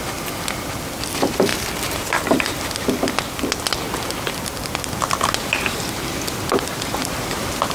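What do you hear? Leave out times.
Wood campfire crackling, with irregular sharp pops and clicks over a faint steady hiss.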